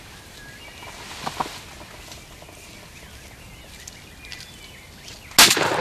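A single shotgun blast at a turkey about five and a half seconds in, followed by a rustling flurry as the startled turkeys flap their wings.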